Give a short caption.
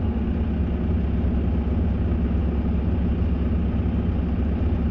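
Heavy diesel engine idling steadily.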